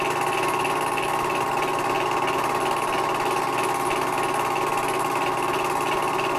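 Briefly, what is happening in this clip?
Movie projector running with a steady mechanical whir that does not change.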